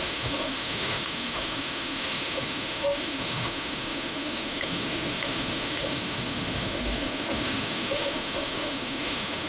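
Chopped onions and garlic sizzling steadily in hot fat in an enamelled pot, sautéing until fragrant, while a wooden spoon stirs and scrapes them, with a few light clicks of the spoon against the pot.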